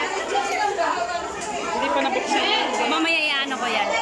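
Several people talking at once: overlapping chatter, with one higher-pitched voice standing out near the end.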